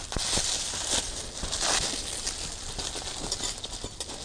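Bubble wrap crinkling and rustling as it is unwrapped by hand from a small plastic model train car, with a few sharp crackles in the first two seconds.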